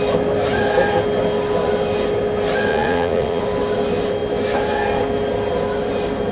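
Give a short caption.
Large drum plotter running as it draws.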